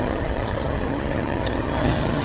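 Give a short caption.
Steady rush of wind on the microphone of a camera riding along on a moving bicycle, with no engine tone in it.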